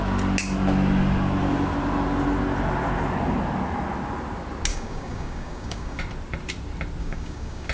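A lighter struck with one sharp click, then the soft hiss of its flame for a few seconds. A few small separate clicks follow from handling the rubber tubing.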